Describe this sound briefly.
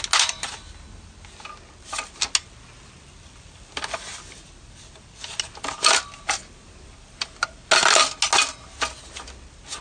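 Toy foam-dart blaster being primed and fired with a foam suppressor tube on its muzzle, in several short bursts of sharp plastic clacks and snaps.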